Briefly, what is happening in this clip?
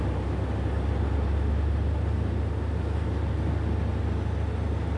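Anchor handling tug supply vessel's engines running steadily: a loud, low rumble with a constant wash of noise over it.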